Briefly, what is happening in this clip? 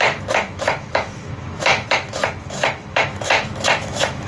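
Kitchen knife slicing red onions on a plastic cutting board.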